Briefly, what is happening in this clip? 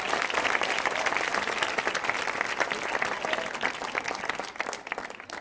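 The last sustained notes of an acoustic pop ballad die away.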